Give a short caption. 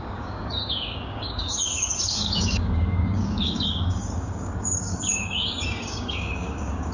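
Several birds singing and chirping almost without pause.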